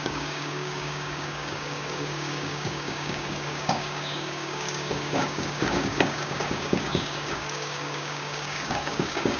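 Wire whisk stirring thick muffin batter in a glass bowl as flour is mixed in, with irregular clicks and taps of the wires against the glass in two spells, around the middle and near the end, over a steady low hum.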